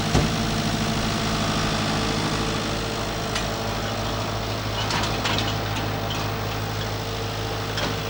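Tractor engine running steadily at idle, with a short thump about half a second in and a few light clicks later on.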